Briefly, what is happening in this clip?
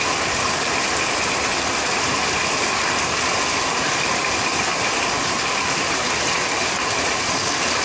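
Steady rain falling on a corrugated metal roof, a dense, even patter.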